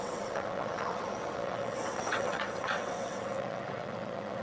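John Deere 2038R compact tractor's diesel engine running steadily as it works its backhoe, with a high hiss that stops about three and a half seconds in. Two sharp knocks come about two and a half and three seconds in.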